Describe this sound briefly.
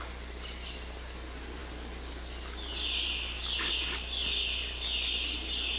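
Tropical forest insect chorus: a steady high-pitched drone.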